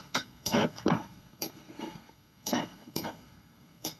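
Computer mouse clicking: about ten short, sharp clicks at irregular intervals.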